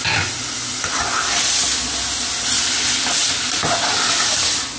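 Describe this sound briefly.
Ground cabbage and vegetables frying in a pot with a steady sizzle.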